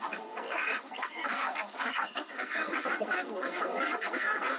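A backyard flock of chickens and ducks calling, many short calls in quick succession, overlapping one another.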